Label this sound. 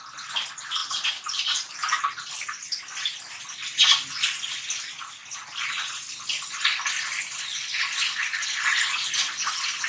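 running water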